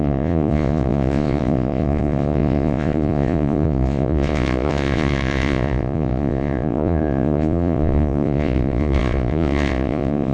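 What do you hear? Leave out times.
Steady rumble of a tram running along its rails, heard from inside the car.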